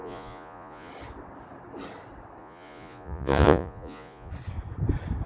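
A man breathing hard through a set of pull-ups: short, sharp exhalations every second or so, with one much louder forceful exhale just before three and a half seconds in.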